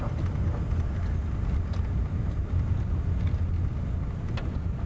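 Car driving slowly, heard from inside the cabin: a steady low rumble of engine and road noise, with a few faint ticks.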